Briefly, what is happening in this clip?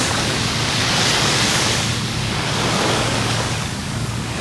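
Small waves breaking and washing up on a sandy beach.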